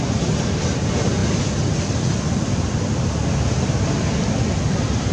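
Steady rushing noise of wind buffeting the microphone, heaviest in the low rumble, with no separate events standing out.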